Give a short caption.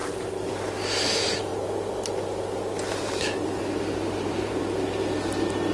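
A few light clicks and knocks.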